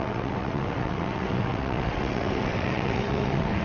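Steady outdoor background noise: an even, low rush with a few faint steady tones and no distinct events.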